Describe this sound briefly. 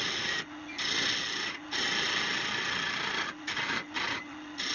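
A hand-held turning chisel cutting into pine spinning on a wood lathe, a rough scraping of steel on wood over the hum of the lathe. The cut keeps breaking off for a moment, many times, as the tool is lifted and moved along the work.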